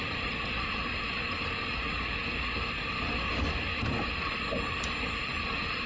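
Steady background hiss with a few soft computer keyboard key clicks a little past the middle, as a space and a letter are typed.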